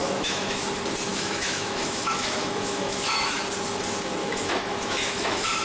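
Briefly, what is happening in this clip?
Steady workshop hum with scattered small clinks and knocks from hand work at a PVC label moulding bench.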